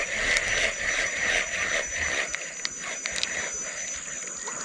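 Spinning reel being cranked, its gears and line rolling in a rhythmic whirr of about three turns a second that stops about halfway through, followed by a few light clicks.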